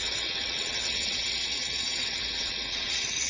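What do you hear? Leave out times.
Gas brazing torch flame hissing steadily as it heats a saw-blade tooth to braze on a new carbide tip.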